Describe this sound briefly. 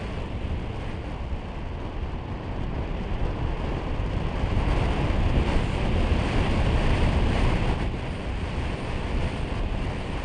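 Steady wind rush over the onboard camera of an electric RC Stryker flying wing gliding with its motor dead after an engine failure.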